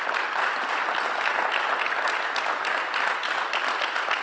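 Audience applauding, many hands clapping in a steady, dense patter.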